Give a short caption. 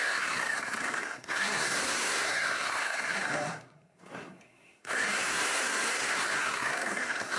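Rotary hammer drill in hammer mode driving a flat chisel bit into a clay brick, chipping it apart.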